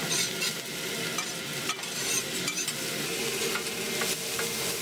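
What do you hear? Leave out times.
Fried rice sizzling on a flat steel griddle while two metal spatulas scrape, chop and toss it, with quick, irregular metal-on-steel clatters over the frying hiss.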